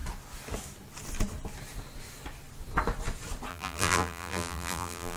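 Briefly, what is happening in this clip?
Handling noises: scattered rustles, taps and clicks of things being moved about by hand.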